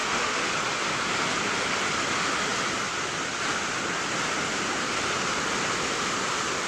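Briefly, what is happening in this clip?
Floodwater pouring over the washed-out edge of a road and cascading into a gully below: a steady, loud rush of water.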